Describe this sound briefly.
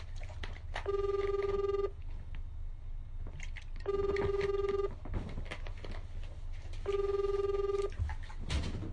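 Telephone ringback tone of an outgoing call not yet answered.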